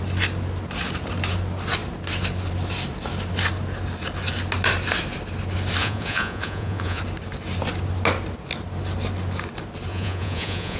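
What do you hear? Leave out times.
Sheet of paper rolled into a tube being handled, creased and pressed into a heart shape: scattered rustling and crinkling with a few sharp clicks.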